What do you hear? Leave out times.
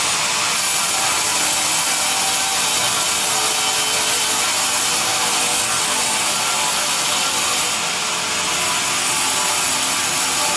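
Sawmill band saw ripping lengthwise through a squared pine beam on the log carriage: a steady, hissy sawing noise of the blade in the wood, shifting slightly in level a few times.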